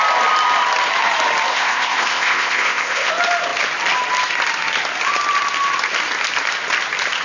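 Audience applauding steadily, with a few voices calling out over the clapping, easing off slightly toward the end.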